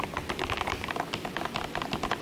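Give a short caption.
Continuous typing on an EPOMAKER DynaTab 75X mechanical keyboard: a dense, unbroken stream of key clacks. The board has little hollow ring to it.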